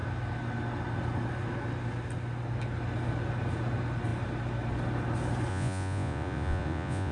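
Steady low hum and even whooshing noise of a running kitchen appliance beside a frying pan of shrimp in oil on high heat, with a few faint ticks and crackles.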